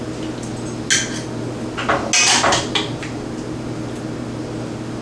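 Metal tongs clinking and scraping against a cast iron skillet and a plate as pieces of cooked chicken are lifted onto the plate. There is one clink about half a second in, then a quick cluster of clatters about halfway through.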